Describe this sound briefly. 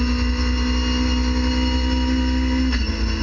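Race car engine at full throttle, heard from inside the cockpit, climbing steadily in pitch.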